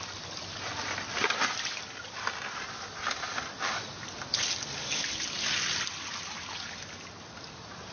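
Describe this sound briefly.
Homemade electric impact mill crushing ore: a steady gritty rattle and hiss of broken rock churning inside, with scattered sharp knocks of stone on steel.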